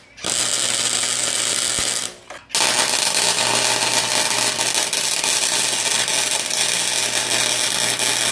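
Flux-core MIG welder arc crackling as it lays weld on a stainless exhaust pipe: a brief blip, a run of about two seconds, a short pause, then a steady run of about six seconds.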